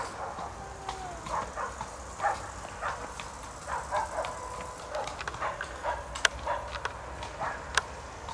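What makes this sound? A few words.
footsteps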